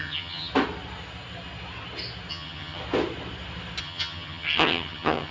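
Caged songbirds giving a few short chirps and brief high whistles, with several sharp knocks or clicks scattered through, over a steady low hum.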